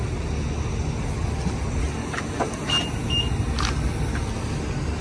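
Steady low outdoor rumble with a few light clicks, and two short high beeps a moment apart about two and a half seconds in.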